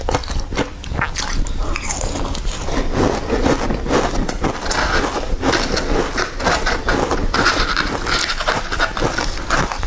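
Close-miked crunching and chewing of crunchy, icy food, a rapid irregular crackle, with a metal spoon scraping the bowl.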